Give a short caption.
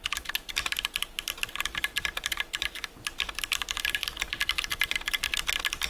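Continuous fast typing on a custom 60% mechanical keyboard: lubed and filmed Gateron Black Ink linear switches on a 3D-printed PLA plate in a Tofu60 tray-mount case, with PBT keycaps, broken by a few short pauses. A metallic ping rides over the keystrokes, which the builder puts down to the case's middle standoff rather than the plate.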